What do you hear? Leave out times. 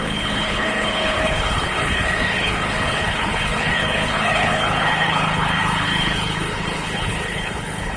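A petrol generator and wood chipper running steadily.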